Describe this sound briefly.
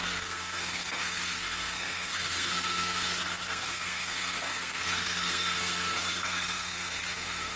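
Vertical band sawmill running and cutting planks of light, soft pulai wood.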